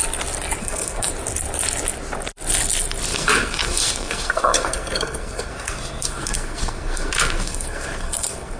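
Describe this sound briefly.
Close-miked eating by hand: chewing, lip smacks and swallowing of kadi-soaked rice and pakoras, with the squish of fingers mixing rice on a steel plate.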